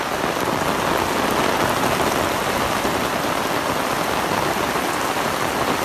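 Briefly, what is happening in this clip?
Heavy rain falling steadily, a dense even hiss of drops striking the ground.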